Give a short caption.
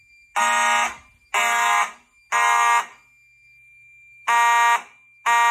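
Simplex fire alarm horns sounding the temporal code-3 evacuation pattern.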